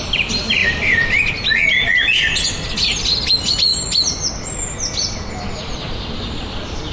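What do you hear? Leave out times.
Several songbirds singing at once in spring woodland, a mix of chirps, short falling whistled notes and fast trills, over a steady background hiss.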